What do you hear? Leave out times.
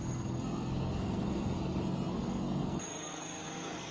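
High-mileage turbocharged Cummins diesel at full throttle on a chassis dyno.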